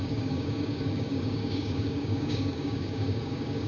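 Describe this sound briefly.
A steady low rumble of background noise, even throughout, with no voice over it.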